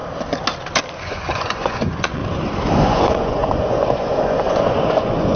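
Skateboard rolling on concrete, with a few sharp clacks of the board; the wheel rumble grows louder from about halfway through.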